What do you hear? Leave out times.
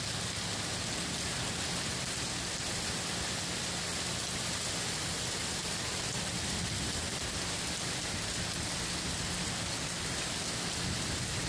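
Heavy rain pouring steadily on the street.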